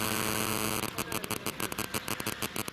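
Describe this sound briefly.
Steady electrical buzz, a hum with many even overtones, cut through by many brief dropouts.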